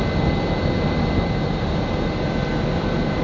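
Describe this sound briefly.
Passenger ferry's engines running steadily under way: a constant low drone carrying a few held steady tones over a rush of noise.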